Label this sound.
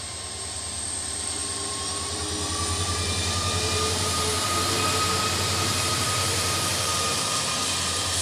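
diesel train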